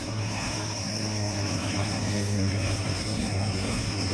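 Diesel train engine running with a steady low drone, and a steady high-pitched whine above it.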